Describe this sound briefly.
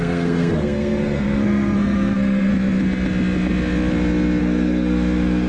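Sport motorcycle engine at track speed, heard from onboard.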